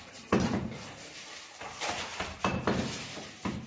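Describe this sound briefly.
A carpenter's hand tool working the wooden window frame.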